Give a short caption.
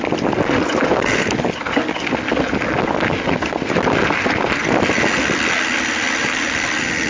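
Bicycle rattling over a rough dirt trail, with many small knocks and clatters from the tyres on stones and the bike shaking over bumps.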